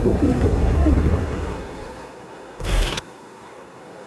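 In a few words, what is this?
rushing noise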